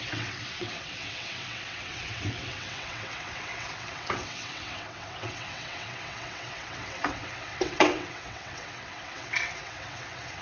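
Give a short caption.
Soy sauce, garlic and sugar sauce simmering and sizzling steadily in a nonstick frying pan.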